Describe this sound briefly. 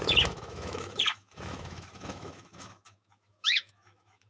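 Budgerigars chirping and chattering in short bursts of fast, high notes, with quiet gaps between.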